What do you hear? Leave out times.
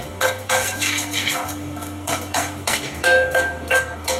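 A metal spoon stirring a tempering of green chillies frying in oil in a pan.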